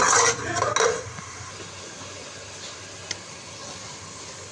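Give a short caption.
A metal slotted spoon scrapes and clatters against an aluminium pot, stirring masala frying in oil.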